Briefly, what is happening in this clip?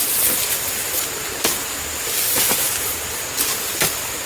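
Hand hoe chopping into clods of field soil.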